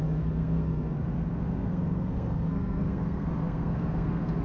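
1985 Mustang 5.0's V8 pulling under hard acceleration, heard from the open convertible cabin with road and wind noise. The engine note holds fairly steady rather than climbing sharply: not a very fast pull.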